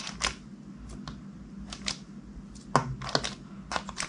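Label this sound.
slime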